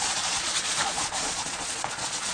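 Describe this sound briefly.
Soft chalk pastel being rubbed by hand across paper to lay in a background. It makes a dry, scratchy hiss in quick back-and-forth strokes.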